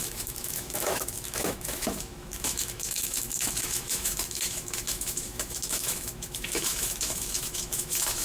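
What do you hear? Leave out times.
Crinkling plastic and scattered sharp clicks and taps as rigid plastic card top loaders are handled and pulled out.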